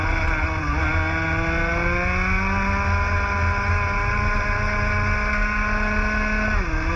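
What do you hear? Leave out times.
Onboard sound of a racing go-kart's 125cc two-stroke TAG engine at speed.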